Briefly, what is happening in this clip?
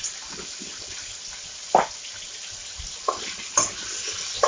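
Sliced brinjal frying in oil in a metal kadai with a faint steady sizzle. A spatula stirs it, scraping and knocking against the pan about a dozen times at irregular moments.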